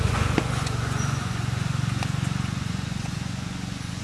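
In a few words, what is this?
engine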